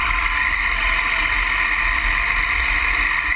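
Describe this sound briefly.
Triumph Tiger Explorer's three-cylinder engine running on the move, its pitch rising and falling a few times with the throttle, over a steady low rumble of tyres on a loose gravel track and wind buffeting the microphone.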